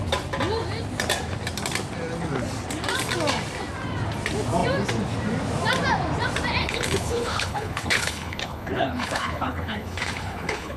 Koloniestraße, Berlin - children in front of Frisbee (youth center), whining dog. In front of the Frisbee e.V. youth center, a group of teenagers equipped with brooms is told to sweep the leaves from the sidewalk. Some of them throw pebbles instead.
[I used the Hi-MD-recorder Sony MZ-NH900 with external microphone Beyerdynamic MCE 82]
Koloniestraße, Berlin - Kinder vor dem Jugendzentrum Frisbee e.V., jaulender Hund. Vor dem Jugendzentrum ist eine Gruppe von Jugendlichen mit Besen ausgerüstet, um den Gehsteig zu fegen. Statt dessen werfen einige von ihnen lieber mit kleinen Steinen aufeinander.
[Aufgenommen mit Hi-MD-recorder Sony MZ-NH900 und externem Mikrophon Beyerdynamic MCE 82]